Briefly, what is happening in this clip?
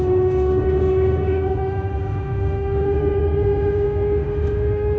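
Electric passenger train heard from inside the carriage while it accelerates: a steady low rumble of wheels on track under the whine of the traction motors. The whine starts as a few steady tones.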